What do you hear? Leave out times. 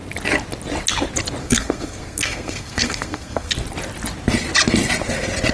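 Close-miked chewing and biting of boiled vegetables and rice eaten by hand: a run of short crisp clicks and crunches.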